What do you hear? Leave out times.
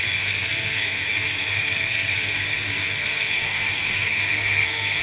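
Polaris Indy two-stroke snowmobile running along a trail at a steady cruise, its engine note rising and falling gently with the throttle, over a steady high hiss.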